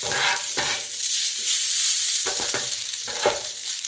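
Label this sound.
frying rice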